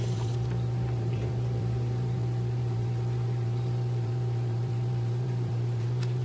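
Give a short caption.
Steady low hum of running aquarium equipment.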